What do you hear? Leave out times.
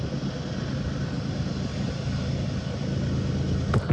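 BNSF diesel freight locomotive approaching with its low engine drone growing steadily louder.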